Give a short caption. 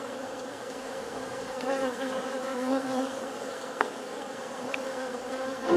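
Honey bees buzzing steadily around an open top bar hive, a colony's hum.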